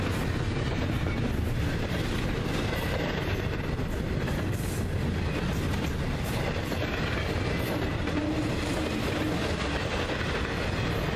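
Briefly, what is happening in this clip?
Florida East Coast Railway intermodal freight train passing at speed: double-stack container well cars and trailer flatcars running by in a steady noise, with the wheels clacking on the rails.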